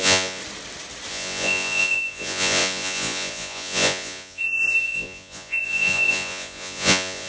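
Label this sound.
barcode scanner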